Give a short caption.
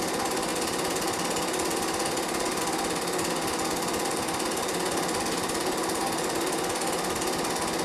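A film projector running: a steady mechanical whir and clatter with a constant hum underneath.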